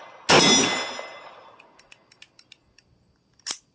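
A single shot from a Foxtrot Mike FM9 9mm pistol-calibre carbine, the last round in the magazine, with a long echo that fades over about a second and a half. Several faint light clicks follow, then one sharp click near the end.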